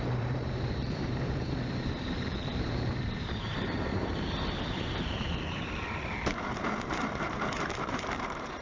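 Wind rushing over the onboard microphone of a Parkzone S.E.5a electric RC plane, with the motor's whine falling in pitch as it throttles back to land. About two-thirds of the way through comes a sharp knock as it touches down, then rattling and bumping as it rolls over the grass.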